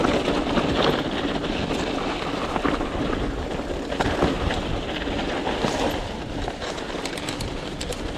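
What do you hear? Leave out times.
Mountain bike being ridden over a dirt trail: tyres rumbling on the ground and the bike rattling and clicking over bumps, with wind rumbling on the microphone.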